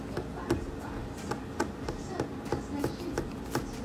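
Soft, irregular clicks and taps close to a phone's microphone, about two or three a second, over a faint low murmur.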